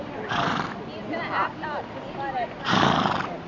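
A horse gives two short, loud blasts about two and a half seconds apart, the second louder, over people talking in the background.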